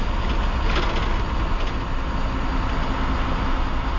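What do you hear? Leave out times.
A 2012 IC CE school bus's MaxxForce DT inline-six turbo diesel running steadily.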